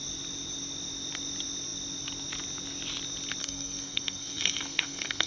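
Crickets calling in a steady high trill over a faint low hum. Small clicks and crinkles from a plastic sauce sachet being squeezed over a plate come in from about a second in, and grow more frequent in the second half.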